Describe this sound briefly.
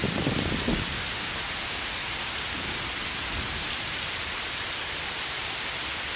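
Steady, even hiss of water.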